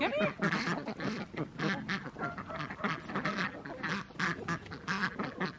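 A flock of ducks quacking in a rapid, continuous chatter, several calls a second, as the mixed flock of ducks and chickens crowds in to be fed grain.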